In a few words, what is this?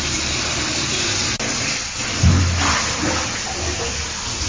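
hiss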